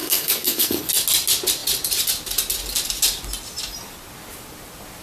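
A small dog's claws clicking rapidly on a hardwood floor as it prances about, the clicking stopping about three seconds in when it sits down.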